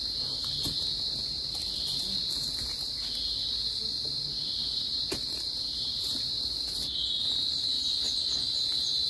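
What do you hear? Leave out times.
A steady, high-pitched chorus of insects, pulsing slightly, with a few faint knocks scattered through.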